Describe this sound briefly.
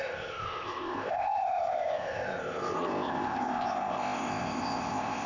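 FDNY ladder truck's siren wailing.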